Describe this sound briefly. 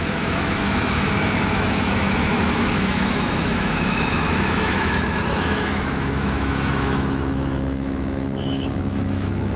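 Loud, steady engine noise, with several low drones shifting slowly in pitch under a broad rushing roar.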